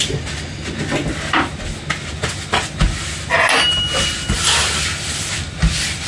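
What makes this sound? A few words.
meat handling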